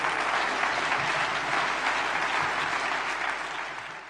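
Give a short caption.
Audience applauding steadily.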